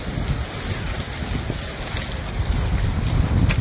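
Wind buffeting the microphone: an uneven, gusty low rumble. A couple of faint clicks sound near the end.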